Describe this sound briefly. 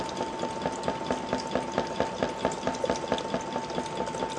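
Pump of a liquid dispensing system starting up and running.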